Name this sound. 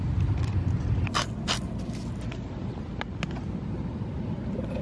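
frying pan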